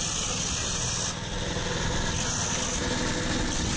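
Portable generator engine running steadily, powering the site's work lights, with a high hiss over it that is strongest in the first second or so.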